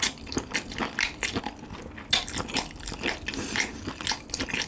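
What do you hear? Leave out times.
Close-miked chewing of cooked webfoot octopus.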